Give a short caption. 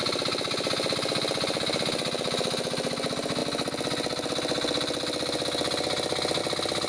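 Hand tractor's engine running steadily as it works through a muddy rice paddy.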